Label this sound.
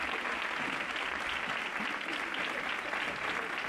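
crowd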